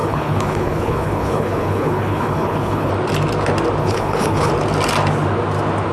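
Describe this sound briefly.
Small plastic toy pieces clicking and tapping as they are handled and set down on a hard surface, in short scattered clusters.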